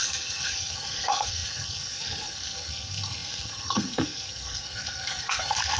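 A few light clicks and knocks from handling a plastic jug, cup and food bowl, over faint outdoor background hiss.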